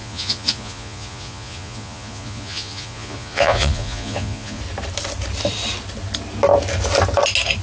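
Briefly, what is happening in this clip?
Gloved hands handling and fitting recoil starter parts onto a small two-stroke engine's aluminium crankcase: scattered clicks, taps and scrapes of plastic on metal, in clusters with quiet gaps between, over a low steady hum.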